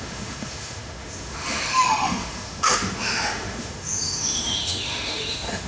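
Long-tailed macaques calling: squealing cries that fall in pitch, a sharp knock about two and a half seconds in, then higher thin calls near the end.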